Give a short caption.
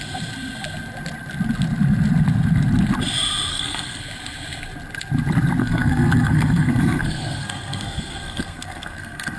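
Underwater, a scuba diver's regulator exhaling, each breath sending out a low, gurgling rumble of bubbles.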